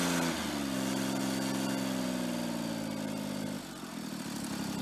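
1988 John Deere 322's Yanmar three-cylinder gasoline engine running on a freshly cleaned carburetor, its speed dropping in two steps, about half a second in and again near the end, getting quieter each time. Its exhaust sounds like the muffler is blown out.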